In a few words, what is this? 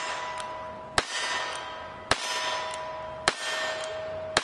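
revolver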